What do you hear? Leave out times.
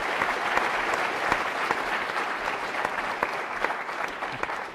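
Audience applauding, many people clapping together.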